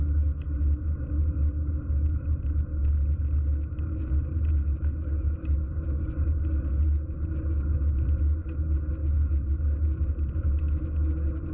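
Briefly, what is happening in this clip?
Steady, loud wind buffeting on an action camera's microphone as a mountain bike rides along an asphalt lane, with a low rumble from the tyres on the road and a few sharp clicks from the bike.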